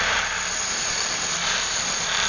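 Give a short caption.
Wood lathe spinning a wooden blank while a hand-held turning tool cuts into it.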